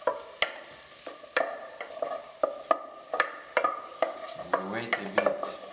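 Wooden spatula stirring onions, garlic and ginger frying in oil in a non-stick pot. The spatula knocks against the pot about three times a second over a light sizzle.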